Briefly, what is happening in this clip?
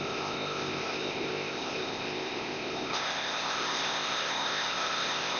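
F-35A Lightning II's turbofan running at ground idle during hot-pit refueling: a steady rushing noise with high steady whines.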